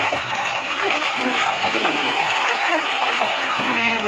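Steady rushing and splashing of water, with sloshing from a man wading waist-deep and lifting a mesh fishing net out of it.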